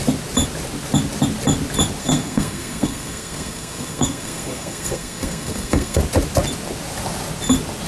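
Foam sponge brush dabbing and wiping Mod Podge onto a clock's frame: a quiet run of irregular soft taps and clicks, some with a brief high tick, in two clusters with a lull in the middle.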